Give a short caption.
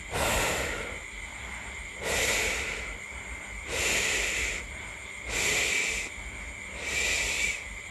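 A latex balloon being blown up by mouth.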